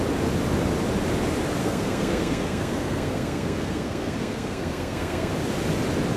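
Steady rush of ocean surf.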